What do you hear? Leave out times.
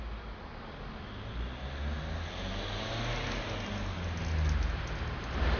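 A motor vehicle passing close by.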